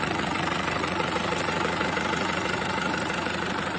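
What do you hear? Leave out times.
Arbos 3055 tractor's diesel engine idling steadily.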